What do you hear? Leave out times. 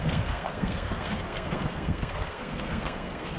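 Wind buffeting the microphone over the steady rush of shallow river water.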